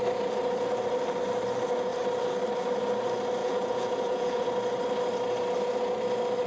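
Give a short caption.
Penagos UCBE 500 coffee pulper and demucilager running steadily under load as it pulps coffee cherries and strips off the mucilage: a steady mechanical hum over a fast, even pulsing.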